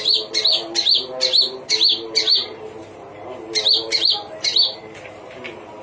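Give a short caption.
Caged scarlet minivet (sepah raja) calling.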